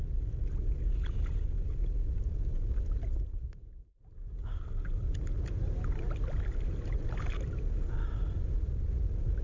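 Wind rumbling on the microphone over open sea: a loud, steady low rumble with a few faint clicks. The rumble drops away briefly about three and a half seconds in, then returns.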